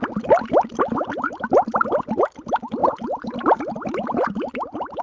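Liquid bubbling and gurgling: a loud, dense run of short rising bubble chirps, several a second. It starts a moment in and stops abruptly near the end.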